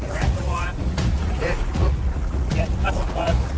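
Small fishing boat under way at sea: a steady low rumble of motor and wind, with a few short snatches of men's voices.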